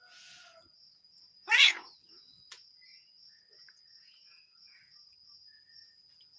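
Domestic cat giving one short, loud, sharp angry cry about two seconds in, over a steady high buzz of insects.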